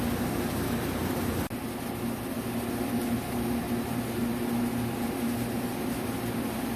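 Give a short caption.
Steady hum of a powered-up CNC lathe.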